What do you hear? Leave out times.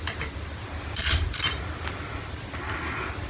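A hand handling a ceiling fan's light fixture and pull chain, giving a few sharp clicks and light metallic taps at irregular intervals.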